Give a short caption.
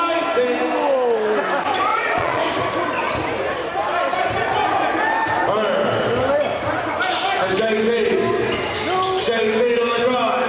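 A basketball being dribbled on a gym court while many voices from the crowd and players shout and call out over each other, echoing in the gym.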